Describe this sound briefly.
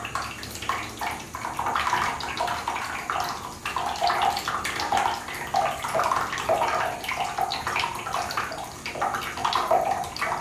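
A thin stream of water runs from a bathtub spout and splashes into shallow water in the tub, with a steady, uneven spatter.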